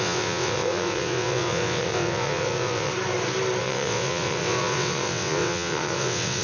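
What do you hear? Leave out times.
ATV engines revving hard as quads plough through a mud-bog pit, the pitch rising and falling with the throttle.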